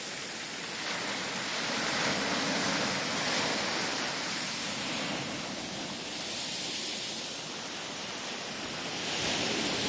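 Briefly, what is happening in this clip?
Rough sea surf breaking on a pebble-and-sand beach.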